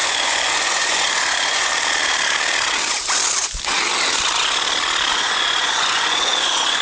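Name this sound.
hedge trimmer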